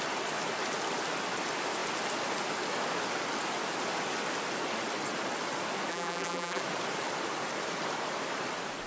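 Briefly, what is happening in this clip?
Trinity River rushing over a shallow gravel riffle: a loud, steady rush of water.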